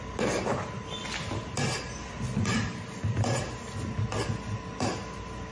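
A slotted metal spoon mashing boiled potatoes in a metal pot, clinking sharply against the pot about once a second.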